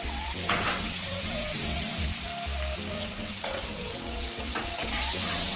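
Chopped onions sizzling as they fry in hot butter and oil in a nonstick pan, stirred with a slotted metal spatula that scrapes and knocks against the pan a few times.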